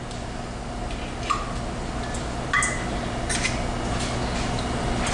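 A few faint clicks and taps of eggshell against a stainless steel mixing bowl as eggs are separated by hand, two of them with a brief ring, over a steady low hum.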